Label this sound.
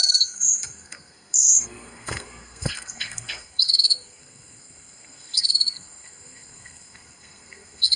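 canary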